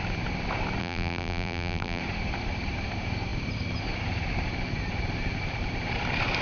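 Wind rumbling on an action camera's microphone, with a faint steady high tone over it.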